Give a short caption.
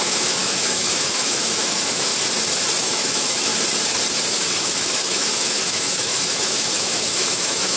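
CCD agricultural colour sorting machine running: a steady, loud hiss with a strong high-pitched band.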